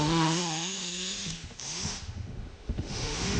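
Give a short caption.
ESP 30.5 ported two-stroke engine of an HPI Baja buggy, on the last tank of its run-in, running at a steady fast idle.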